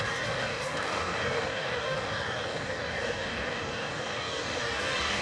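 Boeing 777-300ER's twin GE90-115B turbofans running at low taxi thrust: a steady jet roar with a thin high whine on top.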